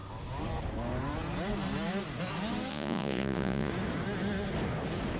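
A small Yamaha dirt bike engine, heard from the rider's helmet camera, revving up and down in pitch as the bike accelerates out of a turn and down a straight. Wind rushing over the microphone sits under it.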